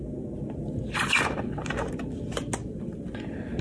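Paper rustling as picture-book pages are turned and handled: one short rustle about a second in, then a few light clicks and taps.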